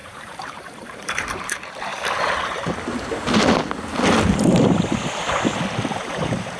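Water running and lapping where a small stream flows into a lake over a pebbly shore, with two louder bursts of rustling noise about three and a half seconds in.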